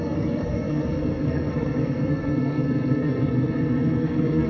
Sound effects > Other
Spooky Ambience
Here's an eerie sounding recording of me making a dry inhaling sound into my Blue Yeti. I then paulstretched it and layered it for extra spookiness!
spooky, ambience